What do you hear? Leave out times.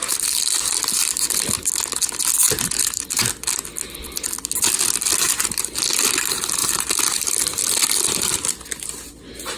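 Thin cardboard trading cards handled and flipped through by hand.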